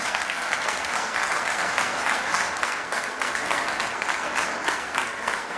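Audience applauding, many hands clapping steadily.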